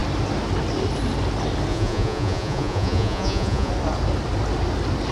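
Steady rushing background noise with indistinct voices murmuring in it.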